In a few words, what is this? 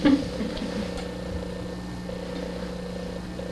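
cat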